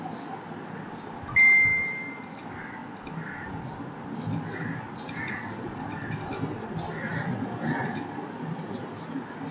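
Computer mouse clicks and faint clicking over a low background hiss. A single chime tone sounds about one and a half seconds in and rings away over about a second.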